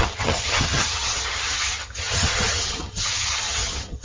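Paper towel rubbed over a flour-dusted wooden tabletop, several wiping strokes with short breaks about a second apart, and a light thump about halfway through.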